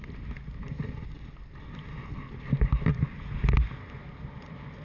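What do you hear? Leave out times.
Snowboard sliding through deep powder.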